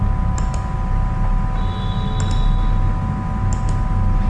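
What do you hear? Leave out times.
Scattered clicks of a computer mouse, several as quick press-and-release pairs, over a steady hum.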